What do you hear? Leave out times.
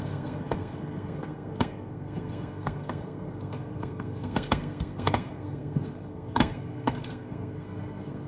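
Kitchen knife slicing raw chicken breast into strips, the blade knocking and tapping on the cutting board at irregular intervals, with a few sharper knocks among the lighter taps. A steady low hum runs underneath.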